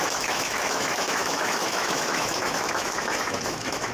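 Crowd applauding, the clapping slowly thinning and fading toward the end.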